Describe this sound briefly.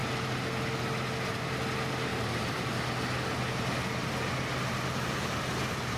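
CLAAS Lexion combine harvester running while cutting wheat and unloading grain, with a John Deere tractor running alongside: a steady machinery drone with a constant whine and low hum.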